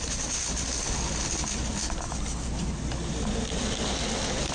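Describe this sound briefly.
Small irregular clicks and ticks of HO scale model train cars rolling along sectional track, their plastic wheels clicking over the rail joints.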